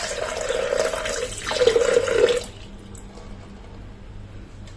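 Water pouring from a plastic measuring jug into the Thermomix TM6's stainless steel mixing bowl, splashing steadily, then stopping abruptly about halfway through.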